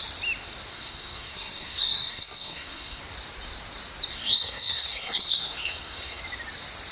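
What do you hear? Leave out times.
Rainforest birdsong.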